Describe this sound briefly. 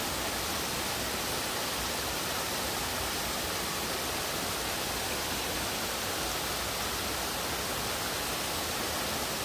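Twin waterfalls pouring down rock slabs into a pool: a steady, even rush of falling water with no change in level.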